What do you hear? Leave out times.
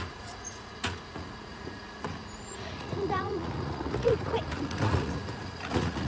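Mercedes-Benz Econic bin lorry running while its Terberg OmniDEL lifts tip recycling bins, with repeated clunks and knocks over a steady engine hum.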